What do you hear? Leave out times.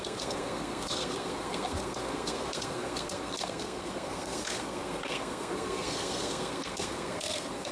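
Plastic display bezel of a Framework 13 laptop being handled and fitted to the screen frame: scattered light clicks and taps.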